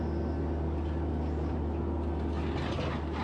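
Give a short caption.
Bobcat E26 mini excavator's diesel engine running steadily while working.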